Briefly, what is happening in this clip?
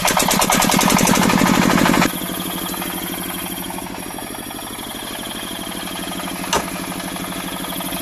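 Small tractor-engine sound starting up.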